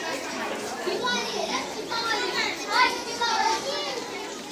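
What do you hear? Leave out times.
Many children's voices at once, chattering and calling out over one another.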